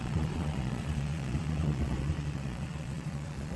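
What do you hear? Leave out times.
1959 Ford F-250's V8 engine on a cold start.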